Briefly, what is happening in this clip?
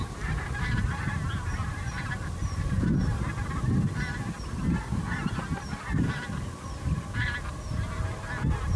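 A flock of geese honking continuously, many calls overlapping, over a low uneven rumble.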